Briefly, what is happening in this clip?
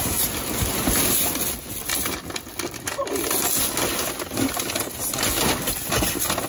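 Cardboard boxes and bubble wrap crunching, rustling and knocking under a person's knees and boots as they climb through a dumpster full of packaging.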